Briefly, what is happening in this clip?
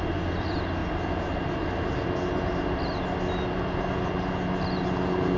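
Droning of a distant engine over steady outdoor noise.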